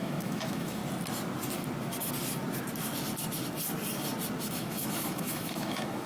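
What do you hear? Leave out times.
Paper rubbing and scratching under fingertips as a sheet is folded and pressed around a small wooden block, with a few light clicks, over a low steady hum.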